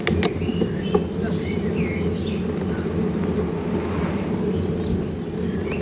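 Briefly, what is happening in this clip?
Steady low rumble of wind on the microphone while riding a bicycle into a headwind, with birds chirping now and then.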